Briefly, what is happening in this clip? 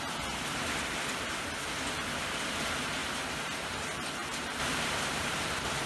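Steady rain, a dense even hiss.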